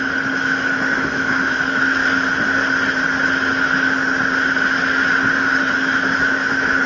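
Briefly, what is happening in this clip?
Jet ski running at a steady cruising speed over choppy water.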